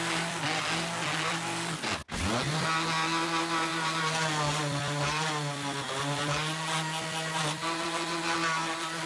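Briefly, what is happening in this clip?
Bosch random orbital sander running against wood, a steady motor whine with sanding hiss.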